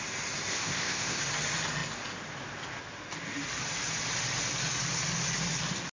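LEGO Technic electric motor and gear train whirring as it drives a spinning fan rotor, with an even hiss from the blades. The hum rises and falls in loudness every couple of seconds, then cuts off suddenly near the end.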